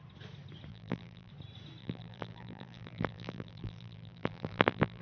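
Irregular sharp clicks and knocks, a few at a time, with a quick cluster of the loudest ones about four and a half seconds in, over a faint steady outdoor background.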